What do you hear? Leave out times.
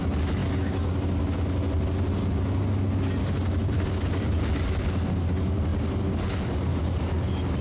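Steady low drone of a city bus's engine and drivetrain under way, with road noise, heard from inside the passenger cabin.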